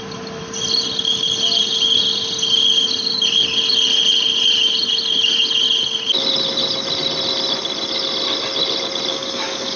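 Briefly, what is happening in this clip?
Metal-turning lathe running while the cutting tool cuts a metal bush, with the tool squealing on the metal.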